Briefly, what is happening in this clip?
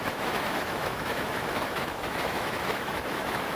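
Steady wind and road noise from a moving vehicle, with wind rushing over the microphone.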